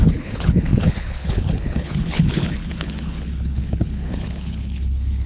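Wind on the microphone outdoors, with irregular low thumps and rustles of walking and handling over about the first half, settling into a steady low wind rumble.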